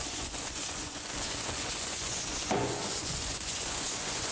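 Diced bacon sizzling and crackling in hot olive oil in a frying pan, with a short knock about three seconds in.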